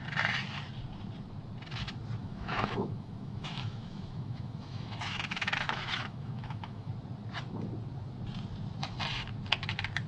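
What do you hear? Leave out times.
Glossy magazine pages being turned by hand.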